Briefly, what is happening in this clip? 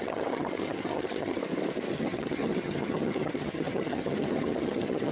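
Homemade ceiling fan running.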